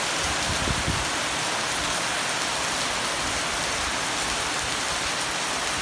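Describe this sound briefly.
Heavy monsoon rain pouring steadily onto a tiled courtyard and garden plants, an even hiss, with a few brief low rumbles mixed in.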